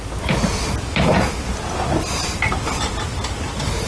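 Light metallic clicks and taps of a loose bolt and washers being picked up and fed into the motorcycle's engine mounting, a few scattered clinks with the loudest about a second in.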